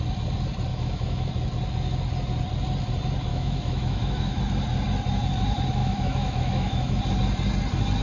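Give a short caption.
Lifted Toyota 4Runner's engine running under light load as it crawls through deep snow, steady.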